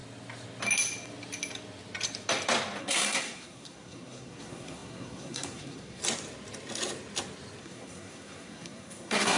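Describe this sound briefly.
Metal hand tools and steel ball-joint parts being handled and struck.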